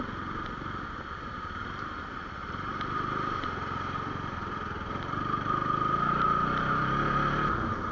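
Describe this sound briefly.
Bajaj Pulsar 220's single-cylinder engine running as the motorcycle rides over a rough, rocky track, with a steady whine along with it.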